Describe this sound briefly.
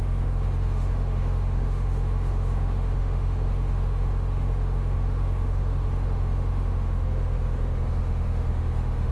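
Cessna 172's piston engine and propeller running steadily at low power while taxiing.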